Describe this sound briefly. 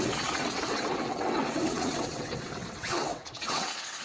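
Samsung HW-B55E 2.1-channel soundbar and subwoofer playing back audio streamed from an iPhone over Bluetooth.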